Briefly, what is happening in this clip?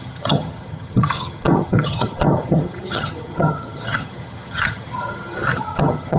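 Kitchen knife scoring close-spaced cuts across a cleaned traíra fish, slicing through the flesh and fine bones so they will fry crisp: a series of irregular knocks and scrapes.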